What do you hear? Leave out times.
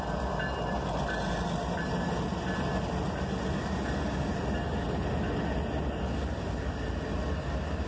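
Diesel locomotives at the head of a loaded coal train rumbling past close by, growing louder as the lead units go by.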